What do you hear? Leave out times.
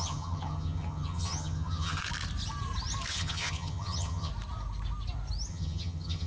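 Birds chirping repeatedly in the background.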